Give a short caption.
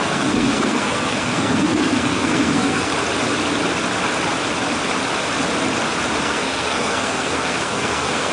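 Shallow creek water running over a riffle, a steady rushing babble.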